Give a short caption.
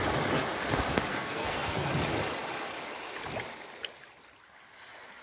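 Water sloshing and splashing as African elephants swim and surge through a waterhole, sending waves lapping toward the bank, with wind buffeting the microphone.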